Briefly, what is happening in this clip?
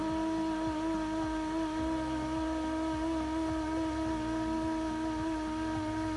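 Dodds C48J drawer clamp's air motor running steadily, driving the clamp head open along its ball screw: a steady whine over air hiss that starts and stops abruptly.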